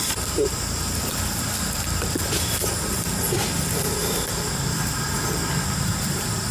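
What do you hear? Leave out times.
Steady high chorus of crickets and other insects.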